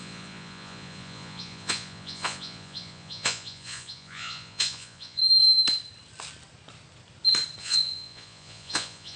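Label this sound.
bird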